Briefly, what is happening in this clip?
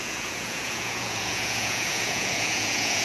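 Road traffic passing on a wet road.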